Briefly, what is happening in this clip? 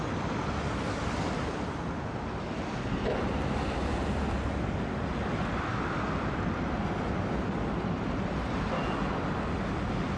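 Wind buffeting the microphone over the wash of waves on the water, with a low steady rumble underneath as a container ship passes.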